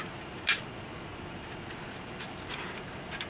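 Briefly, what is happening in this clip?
Clicks from an Atari 1050 floppy drive's disk latch and eject mechanism as a 5.25-inch disk is pushed in to test it.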